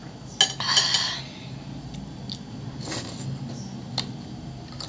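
Metal spoon and fork clinking and scraping against a ceramic bowl of stew during eating: a sharp clink a little over half a second in, a louder scrape right after it, then a few lighter clinks.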